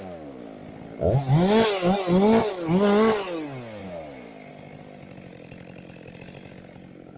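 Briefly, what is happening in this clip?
Two-stroke chainsaw revving to full speed in a string of cutting bursts and dropping back to idle between them, as branches are cut off a felled conifer.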